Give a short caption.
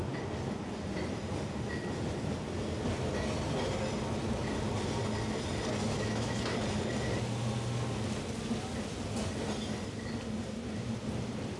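Kolkata tram car running on its rails, a steady loud rumble and clatter of the wheels and car body heard from inside the car.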